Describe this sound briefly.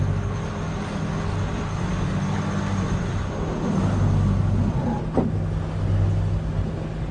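Steady low mechanical hum of a motor aboard a sailing yacht.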